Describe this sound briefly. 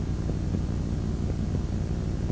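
Steady static noise from a blank Scotch Hi-Fi T-120 VHS tape playing back: a dense low rumble with a fainter hiss above it.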